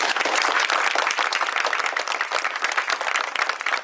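Audience applauding: many hands clapping at once, beginning suddenly.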